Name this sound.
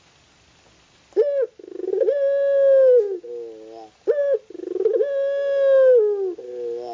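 dove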